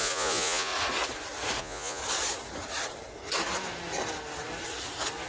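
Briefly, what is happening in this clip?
Hands scooping, squeezing and raking through a deep bed of fine dry powder in a plastic tub: uneven soft crunching, rubbing and pattering.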